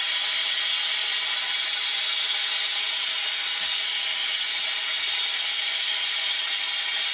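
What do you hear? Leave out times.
Compressed air hissing steadily through a venturi vacuum coolant-fill tool as it pulls a vacuum on the truck's cooling system before refilling with coolant.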